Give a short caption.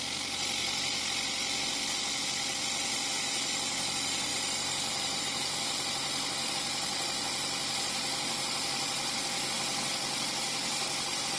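Milling machine face-milling an aluminium bar under coolant spray: a steady hiss of cutting over the even running of the spindle.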